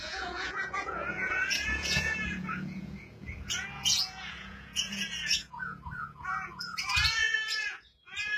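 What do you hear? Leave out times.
Caged lovebird chattering and calling, with shrill calls that bend up and down in pitch.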